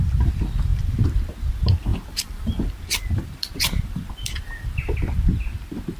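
Scattered light clicks and small knocks of camp gear being handled, a knife cutting and pieces being set into a small camp kettle stove, over a low rumble of wind on the microphone.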